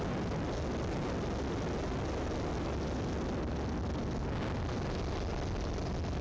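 Jet boat with an Oldsmobile 455 V8 running steadily at cruising speed, mixed with heavy wind noise buffeting the microphone. The result is a loud, unbroken rush.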